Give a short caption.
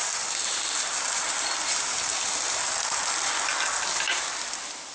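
Raw ribeye steaks sizzling directly on red-hot lump charcoal, a steady high hiss with a few sharp crackles.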